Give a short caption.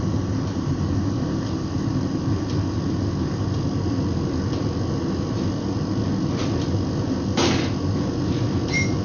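Hotpoint heat pump tumble dryer running, its drum turning a duvet, with a steady low running noise.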